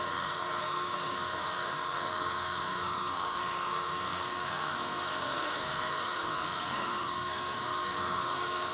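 Small battery-powered airbrush compressor (LMH190801-05 kit) running steadily with an electric buzz. The hiss of air through the airbrush swells and eases a few times as the trigger is worked, spraying acetone through it to clean it.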